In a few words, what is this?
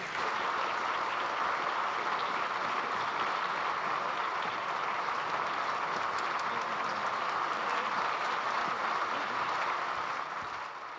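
applause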